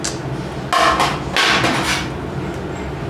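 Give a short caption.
Metal dental extraction instruments clicking and clinking against each other and the teeth, a handful of sharp knocks, some with a short ring.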